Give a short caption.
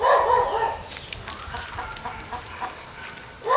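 Chickens clucking, with rooster crows among them.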